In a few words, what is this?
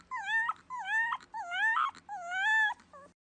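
puppy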